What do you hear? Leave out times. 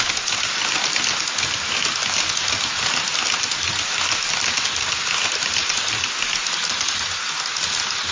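HO scale model E5 series Shinkansen running across a model truss bridge: a rapid stream of clicks from the wheels on the track over a hiss and a low rumble.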